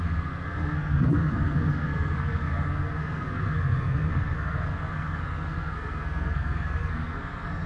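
Steady low rumble of wind buffeting a helmet-mounted camera's microphone aboard a Flying Junior sailing dinghy, with a single knock about a second in.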